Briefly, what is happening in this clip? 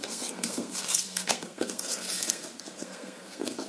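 Paper rustling and crinkling as patterned paper is folded over the edges of a chipboard frame and pressed down by hand, with many small irregular crackles and taps.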